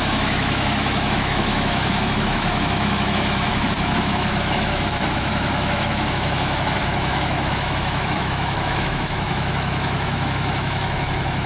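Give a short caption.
John Deere 5045D tractor's three-cylinder diesel engine running steadily under load as it drives a rotary tiller through flooded paddy mud.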